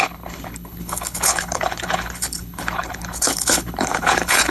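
Small cardboard LEGO Minifigures box being opened by hand: scattered light clicks, scrapes and crinkles as the end flap is pried up and pulled open, with a few sharper snaps in the second half.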